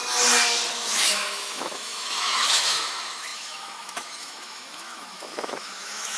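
Rustling and knocking of a handheld phone being moved around: several hissing swells and a few sharp clicks.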